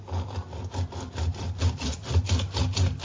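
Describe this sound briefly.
Half a lemon twisted back and forth by hand on a plastic reamer citrus juicer.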